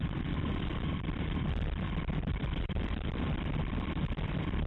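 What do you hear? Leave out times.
Caged oval racing kart's small engine heard onboard, running loud and steady at speed around the track.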